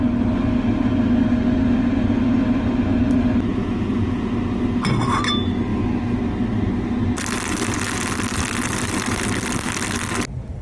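Cabbage pancake batter frying in hot oil in a pan: a loud, even sizzle for about three seconds that cuts off abruptly near the end. Before it, a low steady hum and a single sharp clink about four and a half seconds in.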